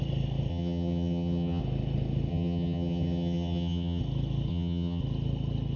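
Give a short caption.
1954 Dodge M37 Power Wagon's flathead straight-six engine idling steadily.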